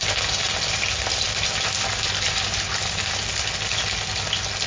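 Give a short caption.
Whole fried red sea bream sizzling and crackling in hot oil in a tilted frying pan as the oil is drained off.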